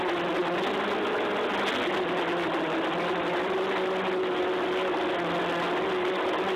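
A fishing boat's engine running steadily and loud, a constant hum with a rushing noise over it.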